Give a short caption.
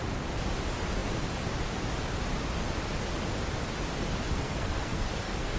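Steady, even hiss of recording noise, with no other sound standing out.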